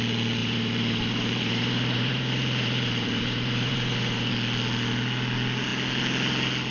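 Turbocharged International Harvester farm tractor's diesel engine running flat out under heavy load as it drags a weight-transfer pulling sled. The engine note holds steady and loud.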